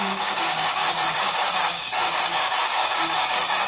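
Steady high hiss of recording noise in a quiet room, with a few faint, short low tones scattered through it.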